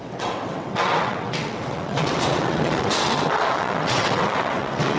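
Footsteps on a steel deck floor laid with rebar mesh: a run of irregular dull thuds and knocks, about one or two a second.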